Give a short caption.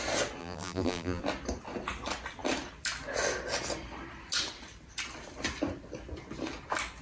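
Close-up eating sounds: a person chewing a mouthful of rice and buffalo meat, with irregular wet lip-smacks and mouth clicks.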